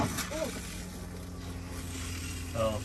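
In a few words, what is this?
water tap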